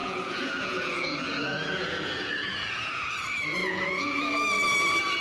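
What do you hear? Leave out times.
Car tyres squealing as a sedan drifts in tight circles doing donuts.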